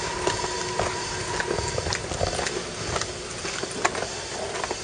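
Footsteps of a person walking outdoors, heard as irregular crunching clicks over a low rumble. A faint steady tone dies away about a second in.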